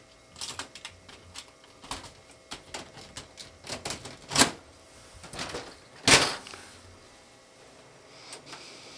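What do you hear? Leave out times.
Irregular plastic clicks and knocks of a Brother TN227 toner cartridge being slid into its slot in a Brother MFC-L3710CW laser printer.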